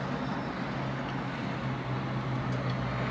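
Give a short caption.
Steady low hum and road noise heard from inside a car.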